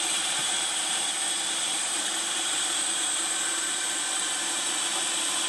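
Food processor running steadily, its whisk attachment whipping eggs for a Swiss-roll sponge batter. An even motor noise with a thin, high, steady whine on top.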